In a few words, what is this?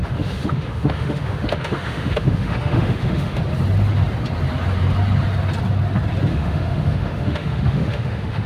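car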